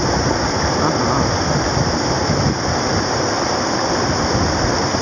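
Swollen, muddy creek in flood: the fast current rushing and churning along its banks in a steady, unbroken noise.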